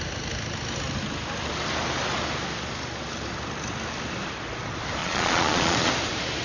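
Long-tail boat's engine running as the boat pulls away, over small waves washing at the shore. A louder rush of water and wind swells briefly about five and a half seconds in.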